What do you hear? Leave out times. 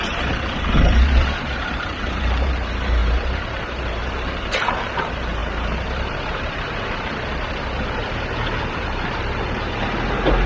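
Land Rover Discovery 2's TD5 five-cylinder turbodiesel running at low crawling speed off road, with a steady low rumble. Several short knocks come through it, from the tyres and running gear meeting rock.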